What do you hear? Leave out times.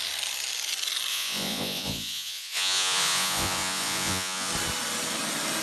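Electric angle grinder running against fibreglass, grinding a V-groove along a crack to take out the sharp edges and butt join so the crack can be glassed over.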